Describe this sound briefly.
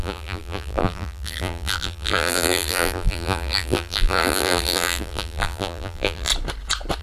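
Close-miked eating of spicy raw shrimp: wet chewing, biting and lip smacks, dense with small clicks.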